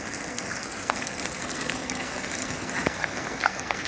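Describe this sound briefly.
A pile of cut conifer logs and branches burning hard: a steady crackle of burning wood with many sharp pops.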